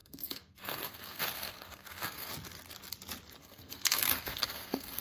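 Clear plastic zip-top bag crinkling as it is handled and pulled open at its zip seal, with a louder burst of crinkling about three and a half seconds in.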